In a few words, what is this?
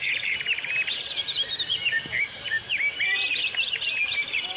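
birds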